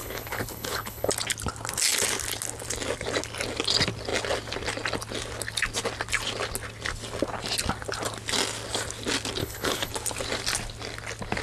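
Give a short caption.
Close-miked crunching and chewing as crispy fried lumpia (Filipino spring rolls) are bitten into and eaten, with soft mouth sounds between bites.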